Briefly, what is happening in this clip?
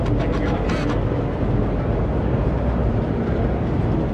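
Indoor exhibition-hall ambience: a steady low rumble of crowd and hall noise.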